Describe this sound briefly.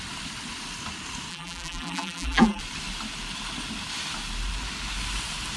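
Chicken kabobs sizzling steadily on a hot grill, with a few sharp clicks and taps as the skewers are turned over.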